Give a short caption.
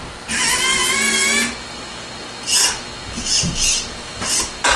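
Small electric gear motors of a tracked inspection robot's arm and camera pan-tilt whining.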